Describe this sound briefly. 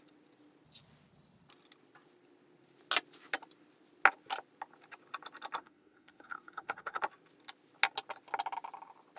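Steel plane iron from a vintage Anchor hand plane being rubbed back and forth on a sharpening stone: a steady scraping, broken by a few sharp knocks.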